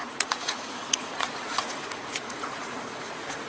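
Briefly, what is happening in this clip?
Tip of a Leatherman multitool working a sheet of dry birch bark: a string of irregular sharp clicks and scratches that come in bunches. A faint steady low hum runs underneath.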